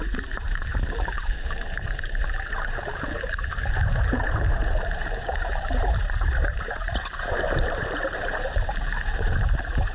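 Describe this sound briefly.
Water sloshing and rumbling against a camera held underwater, with irregular muffled bumps as it is moved through the water.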